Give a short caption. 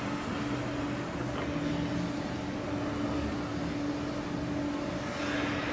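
A steady mechanical hum: one constant drone over an even rumble.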